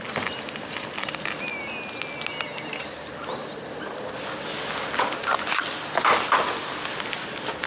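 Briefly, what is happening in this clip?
A tabby cat brushing and bumping against a ground-level action camera. Scattered light taps and rubs come close to the microphone.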